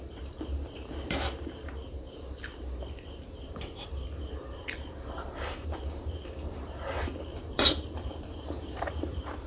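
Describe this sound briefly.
Close-up mouth sounds of eating instant noodles: chewing and sucking in strands, with sharp clicks now and then as the steel fork taps the metal plate.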